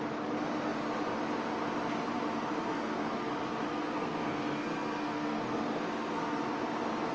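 Sandretto plastic injection moulding machine running with a steady mechanical hum and a low drone under it.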